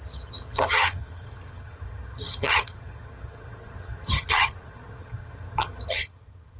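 A chef's knife cutting raw beef into chunks on a wooden cutting board: about six short, crisp cuts a second or two apart, each ending in a knock of the blade on the board, with softer low thumps as the meat is handled.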